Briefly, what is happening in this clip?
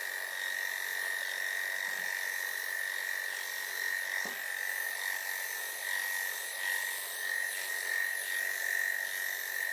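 Electric dog-grooming clippers running with a steady, high-pitched hum while shaving through a standard poodle's coat.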